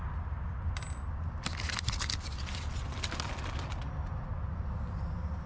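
Paper instruction card crinkling and crackling as it is handled around a red prop washer: a short crackle about a second in, then a dense run of crackles until about four seconds in, over a steady low rumble.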